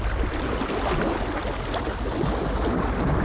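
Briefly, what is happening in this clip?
Small sea waves washing up on a beach and draining back, each swelling and fading away at irregular intervals. The sound is quiet, over a low steady rumble.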